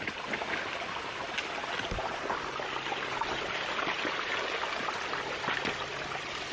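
Small mountain creek running over rocks, a steady trickling rush of water, with a few light knocks.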